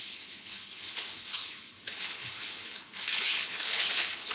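Plastic grocery and produce bags crinkling and rustling as they are handled and rummaged through, getting louder and busier in the last second and a half.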